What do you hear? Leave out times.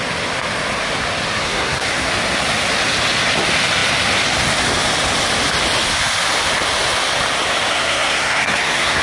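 Mountain waterfall rushing: a steady wash of falling water that grows gradually louder.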